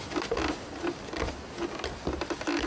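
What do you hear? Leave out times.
Footsteps of several people walking on a wooden floor: an irregular patter of steps and knocks.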